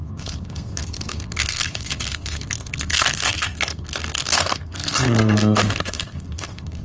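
A foil trading-card booster pack being torn open, its wrapper crinkling and crackling in a run of quick tearing bursts. Near the end comes a short low hum from a man's voice, falling in pitch.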